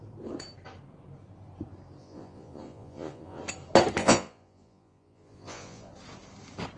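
Kitchen utensils and dishes clinking and knocking on a counter: scattered light clicks, a quick cluster of loud knocks about halfway through, and two more knocks near the end.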